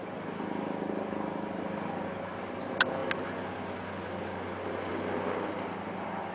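Helicopter flying overhead, its engine and rotor making a steady mechanical noise, with two sharp clicks a fraction of a second apart about two and a half seconds in.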